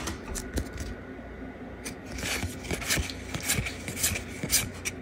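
Pokémon trading cards being flipped through in the hand, one card slid behind another: a run of quick card clicks and swishes, sparse at first and busier from about halfway.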